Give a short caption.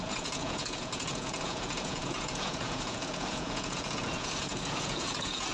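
Cargo truck driving at a steady speed, its engine running evenly with tyre and road noise, heard from inside the cab.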